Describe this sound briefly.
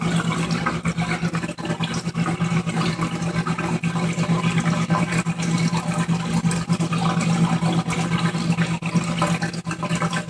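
Aquarium equipment running: a steady low hum with water trickling and churning constantly over it.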